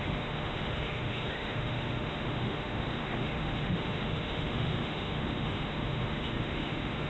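Outdoor yard ambience on an old camcorder recording: a steady hiss and low hum, with faint bird chirps now and then.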